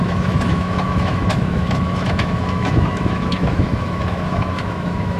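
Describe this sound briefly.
Case IH 285 hp tractor working under load, pulling a Simba Solo 300 disc cultivator through ploughed soil, with the discs' rumble and scattered sharp clicks and knocks of clods against the steel.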